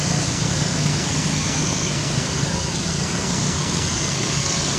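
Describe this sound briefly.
Steady low drone of a running engine or motor, with an even hiss over it and no break or change.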